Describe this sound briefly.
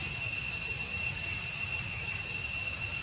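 A steady, high-pitched insect drone, typical of cicadas in the trees, with a low rumble beneath it.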